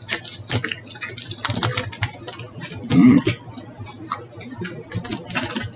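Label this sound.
snack wrapper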